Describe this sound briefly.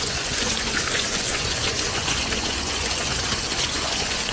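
Spring water pouring steadily out of a pipe outlet and splashing onto rocks and leaf litter.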